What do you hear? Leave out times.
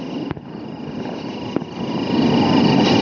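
Outdoor night ambience growing steadily louder: a steady high-pitched trill over a rising low rumble, with a few sharp clicks.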